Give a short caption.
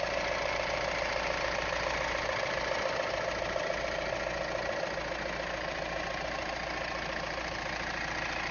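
Mahindra Roxor's 2.5-litre four-cylinder turbo diesel idling steadily, heard close up with the hood open.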